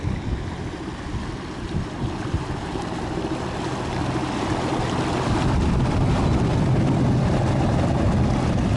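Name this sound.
boat wake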